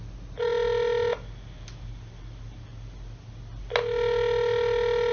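Ringback tone of an outgoing phone call heard through a smartphone's speaker: a short ring about half a second in, then a full ring of about two seconds, the called line ringing and not yet answered.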